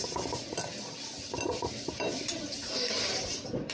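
A spatula stirring and scraping a thick mixture of ice cream, crumbled cookies and sprinkles in a large glass mixing bowl. The utensil knocks and clinks irregularly against the glass, and a few of the clinks ring briefly.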